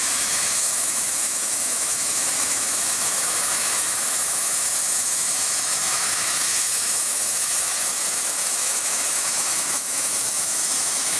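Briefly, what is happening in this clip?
500 W CNC fiber laser cutting machine cutting 2 mm galvanized steel sheet: a loud, steady, high hiss from the cutting head as it works along the sheet, unbroken throughout.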